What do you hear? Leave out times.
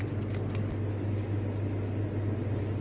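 Steady low hum of convenience-store refrigerated display cases.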